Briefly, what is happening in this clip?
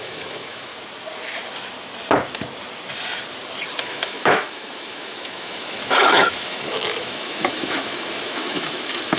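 Scattered sharp metallic clicks, clinks and scrapes of hand work: a flat screwdriver prying the lid off a metal tin, and the tin and its lid being handled. The clicks come in clusters.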